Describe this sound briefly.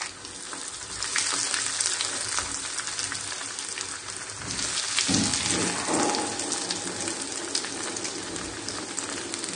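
Breadcrumb-coated paneer fingers sizzling in hot oil in a frying pan.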